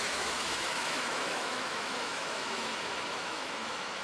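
A car passing on the street, its tyre and road noise fading away as it moves off.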